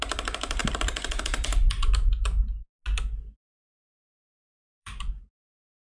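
Computer keyboard typing: a rapid run of keystrokes for about three seconds, then two short bursts of keys, as Chinese text is typed into a search box.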